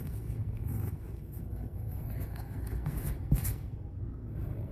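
Soft rustling and scraping of fibrous muffler packing being stuffed back into the outlet of a motorcycle muffler by hand, with one short louder scrape about three and a half seconds in.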